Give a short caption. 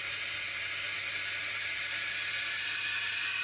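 Steel knife edge grinding on the Tormek T8's CBN 80-grit wheel.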